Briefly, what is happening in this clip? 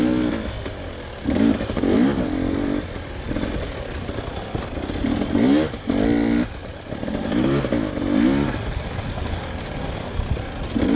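Dirt bike engine ridden up close, revving up and down over and over as it works along a rocky off-road trail.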